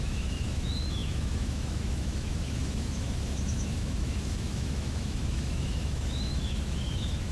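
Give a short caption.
Small birds calling in short, scattered chirps, some rising and some falling, over a steady low outdoor rumble.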